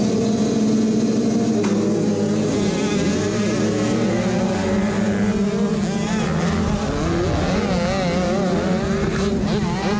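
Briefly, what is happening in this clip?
85cc two-stroke motocross bike engines racing in a pack, heard loud and close from the rider's helmet. The pitch rises and falls constantly with the throttle and gear changes, with several engines overlapping.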